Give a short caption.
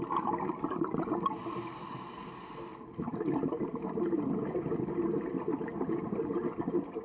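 Scuba diver breathing through a regulator underwater.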